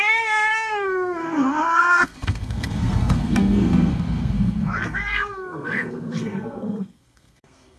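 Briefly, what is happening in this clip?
Domestic cat yowling.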